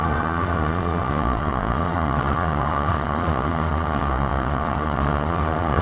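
Quad bike (ATV) engine running at a steady cruising pace, with a steady whine that drifts slightly in pitch over a constant rush of engine and wind noise.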